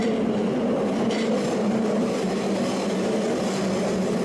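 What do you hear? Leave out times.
Osaka Metro Midosuji Line subway train running past along an underground platform. Its wheels on the rails make a steady rumble.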